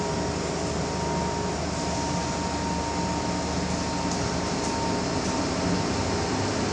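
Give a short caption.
MTR Island Line M-Train departing a station.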